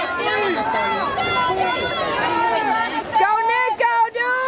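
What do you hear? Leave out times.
Many high voices from spectators shouting and cheering at once, overlapping so that no single voice stands out, as at a swim race.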